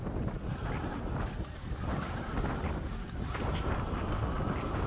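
Electric dirt bike riding over a gravel dirt trail: wind buffeting the microphone and tyres rumbling, with scattered small clicks and rattles from the rough ground. A thin steady whine joins in about three and a half seconds in.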